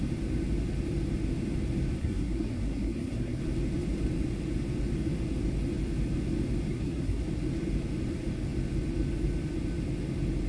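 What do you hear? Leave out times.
Steady low rumble of jet engines and airflow heard inside the passenger cabin of a Boeing 737-800 airliner on approach, with a faint high whine.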